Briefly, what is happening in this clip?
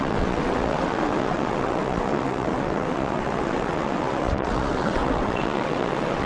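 Steady rushing of river water running close by, an even unbroken hiss.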